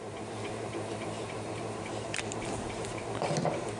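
Mini lathe running steadily with a low hum as a brass rod spins in its chuck. A few light clicks and taps come about halfway through and near the end.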